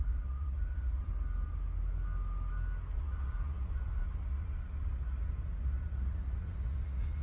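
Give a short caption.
Steady low rumble of truck engines idling.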